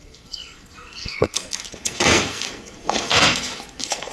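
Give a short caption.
Recorded kitten meows played through a laptop speaker.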